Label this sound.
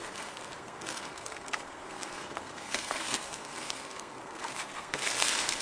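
cat in box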